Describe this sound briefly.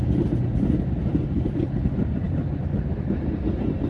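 Metra commuter train of bi-level gallery cars pulling out and rolling past, gathering speed.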